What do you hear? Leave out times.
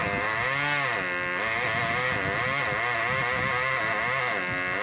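Gasoline chainsaw cutting into a pine trunk.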